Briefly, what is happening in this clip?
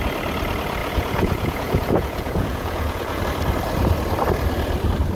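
Motor vehicle driving along: steady low engine and road rumble.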